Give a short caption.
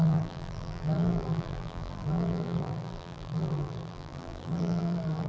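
Lion roaring: one long roar.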